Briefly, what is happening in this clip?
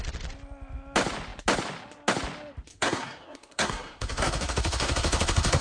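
Machine-gun fire.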